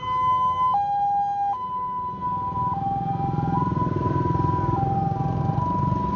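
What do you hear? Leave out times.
Sirens of a police-escorted motorcade with an ambulance passing.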